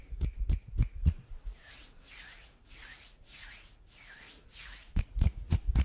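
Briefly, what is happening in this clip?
Fast hand sounds on a close microphone: fingers and palms rubbing and fluttering.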